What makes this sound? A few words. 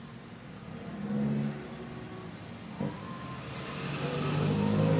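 motor vehicle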